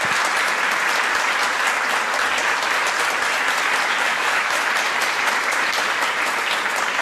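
A large audience applauding steadily: dense, continuous clapping from many hands.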